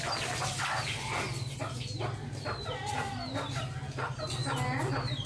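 Indian ringneck parrots chattering: a string of short squawks and chirps, several falling in pitch, loudest at the start and again about four and a half seconds in, over a steady low hum.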